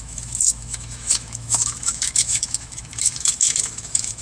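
Small sauce packet being crinkled and torn open with the fingers: a run of short, irregular crackles and clicks.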